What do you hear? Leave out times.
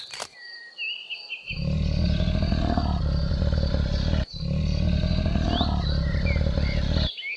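Wild ambience of sharp irregular clicks, a steady high insect-like trill and short bird chirps.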